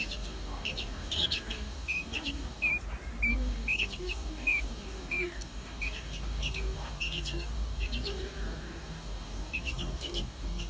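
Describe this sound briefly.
Young hand-reared quail peeping softly: short high chirps, often in quick runs of two or three, repeated throughout.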